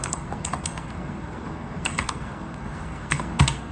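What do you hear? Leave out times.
Several short runs of quick, light clicks and taps, like typing: about five bursts of a few clicks each.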